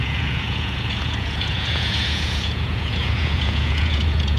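Low, steady drone of an approaching GMCU-15 diesel locomotive, growing slowly louder, with wind noise on the microphone.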